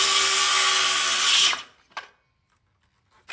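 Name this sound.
power drill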